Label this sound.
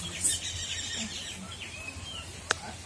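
birds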